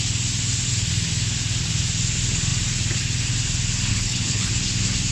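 Steady outdoor hiss with a low, even hum beneath it, unchanging throughout.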